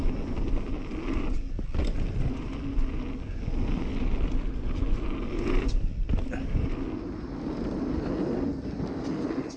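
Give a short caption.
Mountain bike riding down a dirt singletrack.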